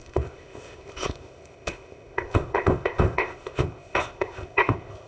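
Chef's knife chopping tarragon leaves on a bamboo cutting board. A few scattered light taps come first, then a run of quick knocks of the blade on the board, about four a second, starting about halfway in.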